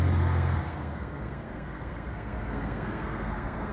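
Steady low background rumble, with a deeper hum that cuts off about a second in.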